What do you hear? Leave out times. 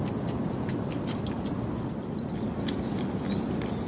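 Steady low outdoor background rumble with faint, scattered small ticks; no bird calls are heard.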